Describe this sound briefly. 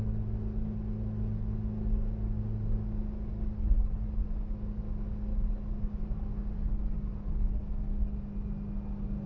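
The freshly rebuilt air-cooled flat-four engine of a 1973 VW Devon camper van running under way on the road: a steady drone with a low rumble.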